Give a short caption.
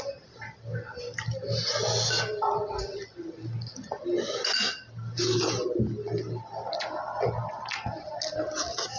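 Close-up mouth sounds of someone eating fish by hand: scattered wet clicks and lip smacks of chewing.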